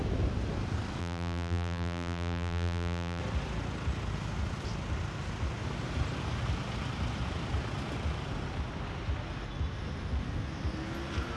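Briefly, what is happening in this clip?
Street traffic noise with a steady low engine rumble from vehicles.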